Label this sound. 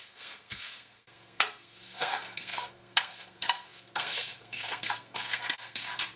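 spray can, broom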